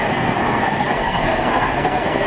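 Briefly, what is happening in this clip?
Mine-train roller coaster cars running along their track with a steady rattling clatter.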